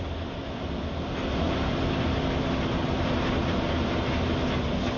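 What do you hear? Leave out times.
Steady engine drone and road rumble of a moving road vehicle, with three sharp knocks spread through.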